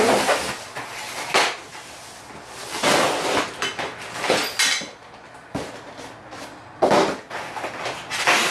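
Cardboard box rustling and scraping as it is opened and emptied, with a few knocks as the metal bike-rack parts are set down on a tile floor, a sharp one about five and a half seconds in.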